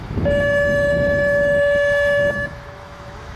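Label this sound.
horn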